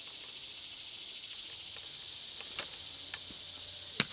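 Steady high drone of insects in a summer field, with one sharp knock about four seconds in as an atlatl dart strikes the target.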